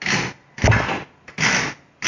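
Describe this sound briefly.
Hand ratchet pipe threader being backed off a freshly cut thread on metal conduit.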